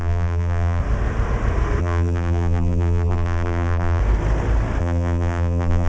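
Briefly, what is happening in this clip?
Heavy diesel freight locomotive engines running.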